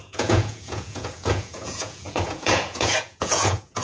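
Slotted steel spatula scraping and stirring gram flour roasting in ghee in a steel kadhai, in uneven rasping strokes about two a second, as the besan loosens on low heat.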